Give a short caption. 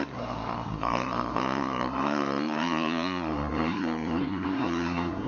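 Motocross dirt bike engine heard close up from the rider's helmet, revving up and dropping off again and again as the throttle is worked and gears are shifted around the track, with occasional sharp knocks.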